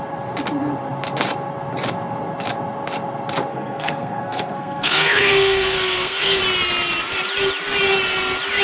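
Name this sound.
angle grinder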